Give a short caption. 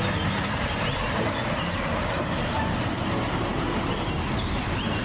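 Heavy semi-trailer truck driving past on a wet road: steady diesel engine rumble with tyre hiss off the wet tarmac.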